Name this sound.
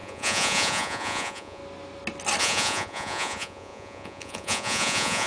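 knife sharpener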